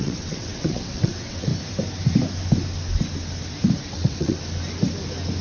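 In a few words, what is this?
knocking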